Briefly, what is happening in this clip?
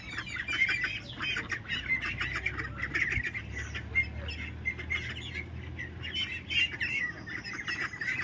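A flock of young domestic ducks calling all together: a continuous chorus of many short, high-pitched calls and squawks.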